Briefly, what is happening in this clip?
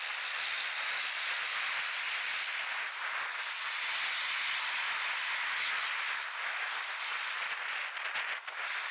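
A Dornier 228-212's twin Honeywell TPE331 turboprop engines running loud and steady as the aircraft taxis.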